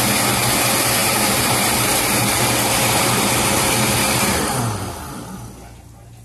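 Oster countertop blender running steadily, pureeing tomatoes with no added water. About four and a half seconds in it is switched off and the motor spins down with a falling pitch, fading out over about a second and a half.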